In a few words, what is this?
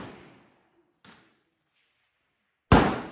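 gunshot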